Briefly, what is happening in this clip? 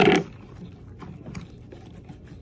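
Slime being pressed and squished against the strings of a tennis racket, making an irregular run of sharp pops and crackles.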